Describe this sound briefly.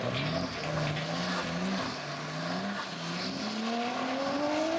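Nissan Skyline engine revving hard through repeated drifts.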